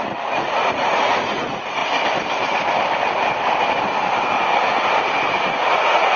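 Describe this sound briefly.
Freight train of hooded coil wagons passing close: a steady rumble and clatter of wagon wheels on the rails.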